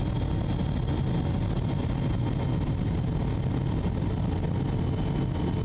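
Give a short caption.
Airplane cabin noise in flight: a steady, loud rumble with a few faint, steady whining tones above it.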